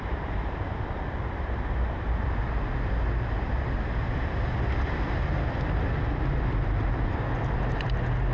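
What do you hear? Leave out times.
Steady low rumble of wind and movement noise on a GoPro strapped to a walking dog's chest harness.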